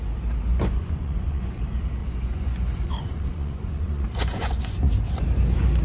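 Steady low rumble inside a van cabin, with rustling and a few sharp clicks as clothes, a face mask and plastic hangers are handled; the clicks come about half a second in and again around the middle.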